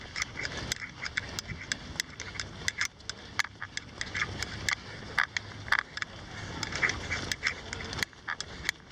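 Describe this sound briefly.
Footfalls of a pack of runners on asphalt.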